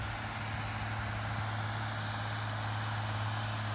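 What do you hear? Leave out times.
Heavy diesel construction machinery running steadily at an even, unchanging engine speed, a constant low hum.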